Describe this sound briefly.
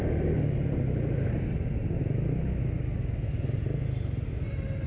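Motor scooter engine running steadily at low speed with road and wind noise, heard from the rider's position as it moves through slow town traffic, other motorcycles running nearby.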